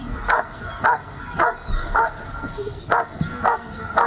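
A German Shepherd Dog barking steadily at a motionless protection helper, about two barks a second with one brief pause partway through. This is the guarding bark of Schutzhund protection work.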